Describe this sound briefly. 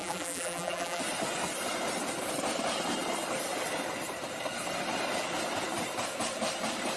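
Passenger train coaches rolling past close by: a loud, steady rumble and rattle of steel wheels on the rails, with intermittent clacks.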